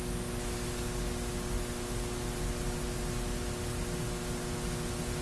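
Room tone with a steady electrical hum made of several constant tones over a low background noise.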